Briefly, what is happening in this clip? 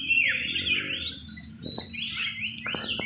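Wild birds chirping, with many short calls and quick falling and rising whistles. A steady high-pitched whine runs underneath.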